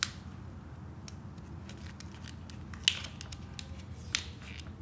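Small clicks and ticks from handling a cochlear implant's sound processor and a card of button-cell batteries while the dead battery is being swapped. There are three sharper clicks, one right at the start, one about three seconds in and one about four and a half seconds in, with fainter ticks between.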